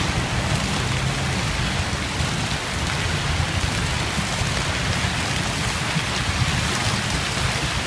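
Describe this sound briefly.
Dancing water fountain's jets falling and splashing into its pool: a steady splashing hiss with a low rumble underneath.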